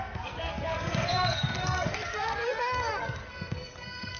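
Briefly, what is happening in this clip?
A basketball being dribbled on a hardwood court, under many overlapping, unclear shouts from players and spectators.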